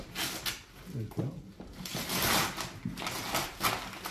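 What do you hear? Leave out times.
Gift-wrapping paper being torn and crumpled off a large cardboard box, in irregular rustling and ripping bursts.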